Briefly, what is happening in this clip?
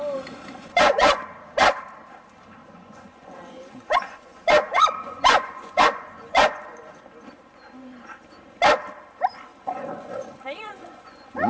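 A team of sled dogs barking in sharp bursts, with yips and whines in between: excited harnessed dogs eager to run.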